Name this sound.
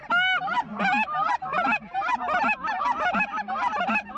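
goose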